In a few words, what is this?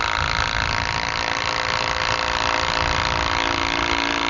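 impact driver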